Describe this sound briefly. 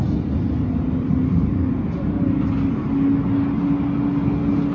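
Electric tram under way, heard from inside.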